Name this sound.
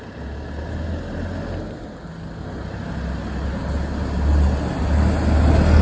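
rumble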